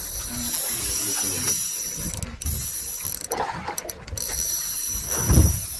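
Baitcasting jigging reel being cranked, its gears whirring steadily with two brief pauses in the winding.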